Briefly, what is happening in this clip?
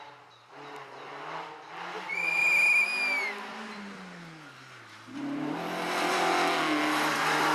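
Opel Kadett GSi rally car's engine revving hard, its pitch climbing and dropping through gear changes as the car drives flat out past the camera several times.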